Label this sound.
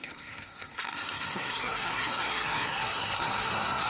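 camera zoom motor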